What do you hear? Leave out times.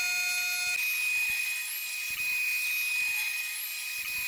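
CNC router spindle running at high speed, its cutter milling an HDPE plastic sheet: a steady high whine over a hiss of cutting.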